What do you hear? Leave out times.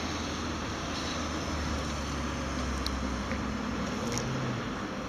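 Steady background noise.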